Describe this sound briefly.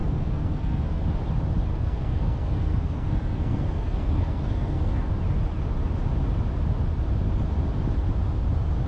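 A car driving along a road: a steady low rumble of tyres and engine with wind noise on the microphone.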